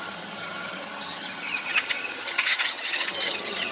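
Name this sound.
keys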